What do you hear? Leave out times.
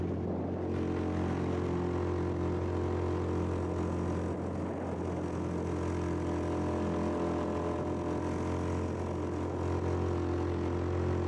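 Small boat's motor running steadily under way, with water and wind noise around it.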